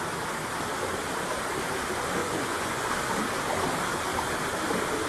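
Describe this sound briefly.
Rushing water of a forest mountain stream and waterfall: a steady, even rush.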